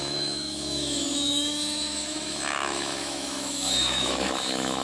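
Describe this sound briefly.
Align T-REX 700E electric RC helicopter in flight: the rotor and electric motor whine rises and falls in pitch as it manoeuvres, and the level swells and fades.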